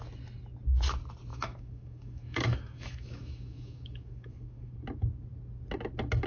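Plastic clicks and knocks as a Stampin' Pad ink pad is handled, set down and snapped open, the loudest knock about two and a half seconds in. Near the end, a quick run of light taps as a rubber stamp on a clear acrylic block is pressed repeatedly onto the ink pad to ink it.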